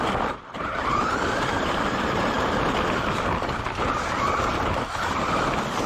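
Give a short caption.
Onboard sound of an RC car driving over a gravel path: a steady, loud crunching rattle of its tyres on the gravel, with the motor's pitch rising and falling as it speeds up and slows.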